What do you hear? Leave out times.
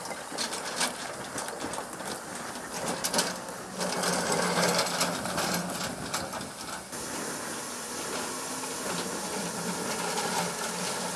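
Tracked JCB excavator running as its bucket digs and scrapes through loose rock fill.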